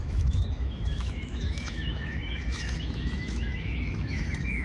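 Several small birds chirping and singing in short, quick calls, busier after the first couple of seconds, over a steady low rumble.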